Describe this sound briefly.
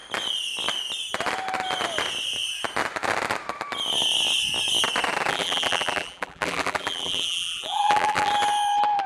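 Aerial fireworks going off in quick succession: a long run of sharp bangs and crackling bursts, one after another, with only brief gaps.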